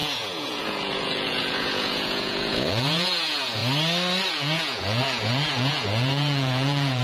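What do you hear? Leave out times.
Big Stihl chainsaw cutting down through a thick trembesi limb, running hard under load.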